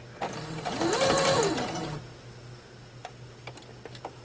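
Brother electric sewing machine stitching a short burst of about a second and a half, its motor speeding up and then slowing to a stop. A few light clicks follow near the end.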